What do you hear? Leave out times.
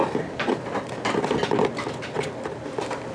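Scattered light clicks and taps from hands screwing a small spacer onto a bolt through a cardboard kit piece.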